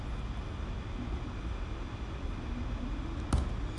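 Steady low background hum with a single sharp click about three and a half seconds in.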